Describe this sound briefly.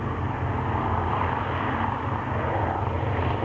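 Aircraft engines running and growing steadily louder as the aircraft approach.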